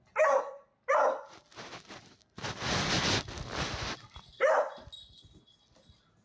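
Beagle barking: two short, loud barks close together near the start, and a third a few seconds later. Between them there is a noisy rush lasting about a second and a half.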